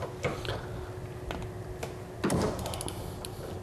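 A hand ratchet with a Torx bit is slowly loosening the side mirror's M8 mounting bolts, giving a few sparse, light clicks. One louder knock comes about two and a half seconds in, followed by a quick cluster of small ticks.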